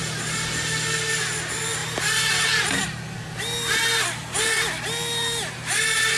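Blade Inductrix Switch's tiny ducted-fan motors whining as it drives as a hovercraft, spooling up and down in a series of short throttle bursts. There is a sharp tap about three seconds in.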